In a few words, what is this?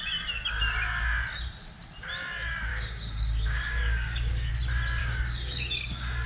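bird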